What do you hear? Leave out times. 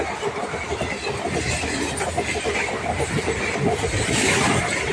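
Passenger coaches of an Indian express train passing close by at speed, the wheels running over the rails with a rapid, steady clatter.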